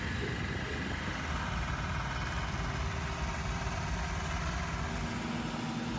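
Heavy-haul truck's diesel engine running steadily, a low rumble with a rapid pulse.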